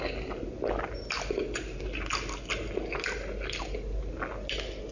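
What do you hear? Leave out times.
Close-miked chewing of rice and cauliflower curry eaten by hand, with many short mouth clicks spread throughout.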